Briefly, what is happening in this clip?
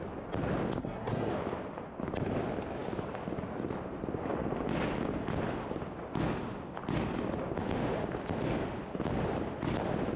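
New Year's Eve fireworks and firecrackers going off in a continuous barrage: frequent sharp bangs over an unbroken crackle, with no pause.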